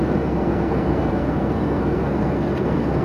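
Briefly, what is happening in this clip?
Steady cabin noise of a jet airliner in flight: an even rushing of air and engine noise with a low hum underneath, unchanging throughout.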